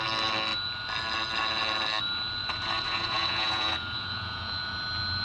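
Small brushless DC motor, run from a computer power supply, spinning a mounted bit at high speed with a steady high-pitched whine. A rough scratchy noise sits over the whine for the first four seconds. At the very end the whine starts to fall in pitch as the motor slows.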